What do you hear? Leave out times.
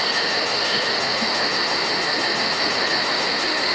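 A steady, high-pitched insect chorus, chirping with a fast even pulse.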